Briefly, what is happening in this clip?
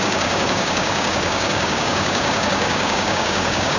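Computer embroidery machines stitching.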